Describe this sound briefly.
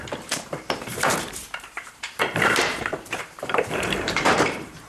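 Wooden toy cars rolling and knocking on a hard floor: a run of irregular wooden clacks and thunks, with short stretches of rolling rumble between them.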